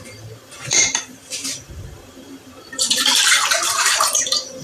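Milk poured in a steady stream into an empty nonstick wok, the pour running for about a second and a half near the end. About a second in there is a single sharp knock.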